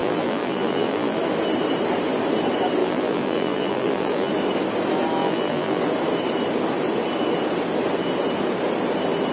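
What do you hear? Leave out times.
Small waterfall pouring into a rock pool: a steady, unbroken rush of falling water, with a constant high cicada drone above it.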